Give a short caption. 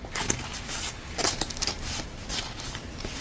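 Paper rustling as fingers sort and fan through a stack of small die-cut paper label memo sheets: a steady run of short rustles and crisp flicks.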